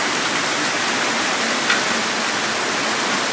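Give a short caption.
Steady rain falling on pavement, parked cars and trees, with a few louder drop ticks now and then. It is rain from an approaching hurricane.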